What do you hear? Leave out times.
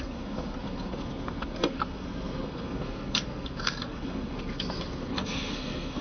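Close-up eating sounds of a person tearing apart and chewing spicy chicken feet: scattered short wet clicks and smacks over a steady background rumble and hiss.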